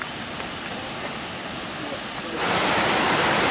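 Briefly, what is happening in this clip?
Waterfalls and stream water rushing, a steady noise of falling water.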